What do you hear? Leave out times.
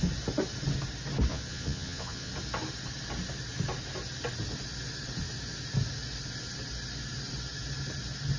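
Steady sizzling hiss of pork steaks cooking in gravy in a pan.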